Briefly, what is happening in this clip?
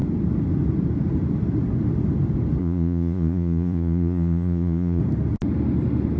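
Steady low rumble of engine and airflow noise inside the cabin of a Boeing 737-800.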